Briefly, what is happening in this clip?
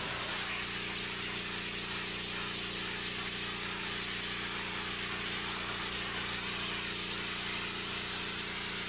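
Pressure washer running steadily, its motor humming under the hiss of the high-pressure water jet spraying against a plastic IBC tote.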